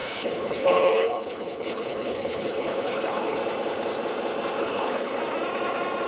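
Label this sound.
RC vehicle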